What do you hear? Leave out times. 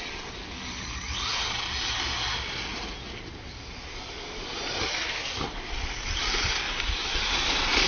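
Small radio-controlled off-road truck's motor buzzing as it drives laps of a dirt track, speeding up and easing off again and again.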